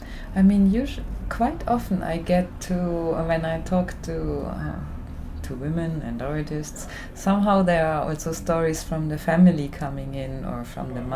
Harare South, Harare, Zimbabwe - Batsirai Chigama - inspiration could be a word...
We are with the poet Batsirai Chigama in the Book Café Harare where she works as a gender officer and project coordinator for the FLAME project. It’s late afternoon, and you’ll hear the muffled sounds of the rush-hour city, and people’s voices roaming through Book Café...What has been Batsi’s way into writing and performing, and how does she see her role as a women and poet in her country? Is the city an inspiration in her work…? In this part of our conversation, Batsi takes us to the very beginnings of her career as a performance poet….
The complete interview with Batsi is archived here:
29 August 2012, 17:07